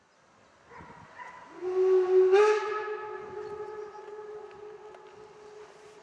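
Steam whistle of the DR class 52 steam locomotive 52 1360-8, one long blast that swells in, steps slightly up in pitch about two and a half seconds in, and then fades away.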